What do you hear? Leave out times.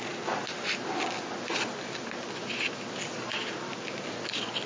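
Small curved scissors snipping a slit in the leathery shell of a ball python egg.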